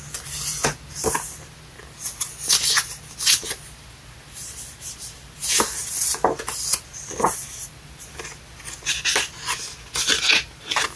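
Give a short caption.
Sheets of paper label stickers being handled, flipped through and laid down on each other: soft, irregular paper rustles and crinkles with light taps, a few louder crinkles among them.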